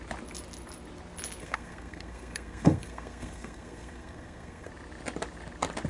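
Kittens playing on carpet: light metallic jingling and scattered small clicks, with one dull thump about two and a half seconds in.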